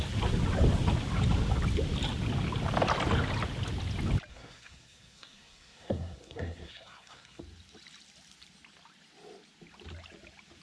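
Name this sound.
canoe paddle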